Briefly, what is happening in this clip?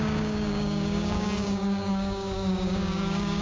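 Multirotor drone's electric motors and propellers buzzing close to the onboard camera, several tones shifting in pitch as it manoeuvres.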